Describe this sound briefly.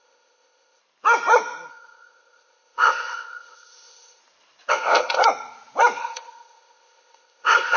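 Karelo-Finnish laika barking in groups of one to five quick barks.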